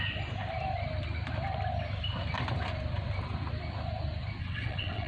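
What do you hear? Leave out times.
Birds calling, with short whistled chirps and rising and falling notes scattered throughout, over a steady low background noise and a few sharp clicks.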